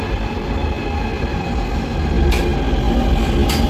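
Cologne Stadtbahn light-rail car running between stations, heard from inside the passenger compartment: a steady low rumble from the wheels and running gear, with two sharp clicks about a second apart near the end.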